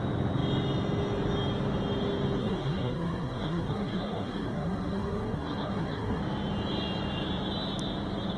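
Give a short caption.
Steady rumble of road traffic heard from high above, with a constant low hum running through it and faint high tones coming and going.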